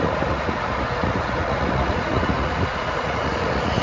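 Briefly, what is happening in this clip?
Scania R144-530's V8 diesel running steadily, driving the hydraulics of the Effer 108 crane as the boom moves, with a steady whine over the engine.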